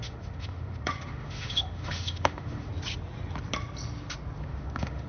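A pop tennis rally: a ball gives sharp pops as paddles strike it and it bounces on the hard court, several over a few seconds, the loudest about two seconds in. A steady low rumble runs underneath.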